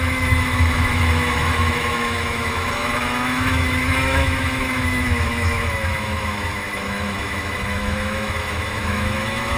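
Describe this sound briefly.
Two-stroke racing kart engine at full race pace, recorded onboard.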